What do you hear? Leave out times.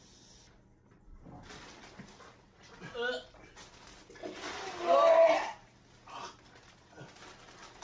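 A man gagging and retching as he vomits.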